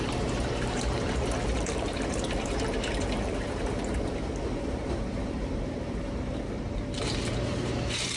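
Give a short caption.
Liquid being poured, over a steady low hum.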